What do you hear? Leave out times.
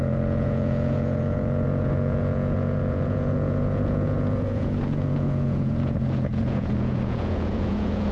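Yamaha MT-07's parallel-twin engine running through an aftermarket MIVV Delta Race exhaust at high road speed in fifth gear. Its pitch climbs slowly under throttle and drops back several times as the throttle is eased, over steady wind rush.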